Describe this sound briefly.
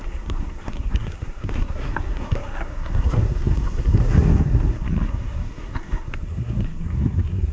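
Mountain bike riding along a dirt singletrack: a steady low rumble of wind on the microphone, with tyres crunching over dirt and stones and a constant run of small rattling clicks from the bike.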